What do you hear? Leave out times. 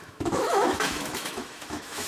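Large cardboard box being pulled up and tipped off a boxed e-scooter, the cardboard scraping and rustling against the styrofoam packing blocks.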